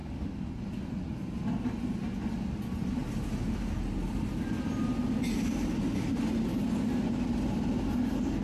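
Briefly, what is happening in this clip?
Konstal tram heard from inside the passenger saloon.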